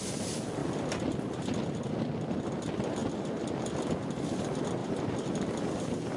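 Wind buffeting the microphone: a steady, rumbling rush with no let-up.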